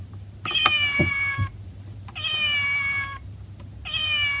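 Recorded cat meow played from a children's sound book's push-button sound module, heard three times in a row, each call about a second long and alike.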